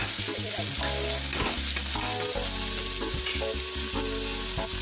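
Onions and tomatoes frying in hot oil in an aluminium kadai, with a steady high sizzle. A spatula stirs and scrapes against the pan, ticking mostly in the first half.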